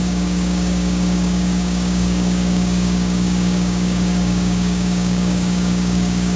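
Steady electrical hum, several pitches held together with the strongest low in pitch, over an even hiss, with no other sound on top.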